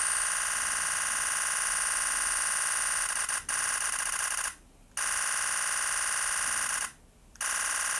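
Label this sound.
camera shutter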